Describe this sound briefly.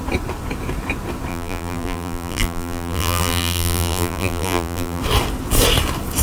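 Close-up crunching and chewing of a deep-fried chicken drumstick's crisp battered crust.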